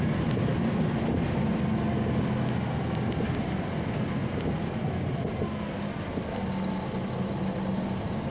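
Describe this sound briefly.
Caterpillar C13 ACERT inline-six diesel of a NABI 40-foot transit bus, heard from on board, running with a steady low hum.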